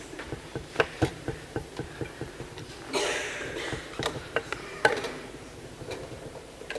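Irregular light clicks and knocks, with a short rustle about two and a half seconds in: handling noise as a laptop is set up at a lectern.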